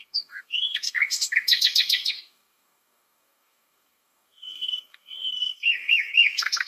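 A small songbird singing two phrases a couple of seconds apart, each made of high, quickly changing notes and ending in a fast run of sharp, chipping notes.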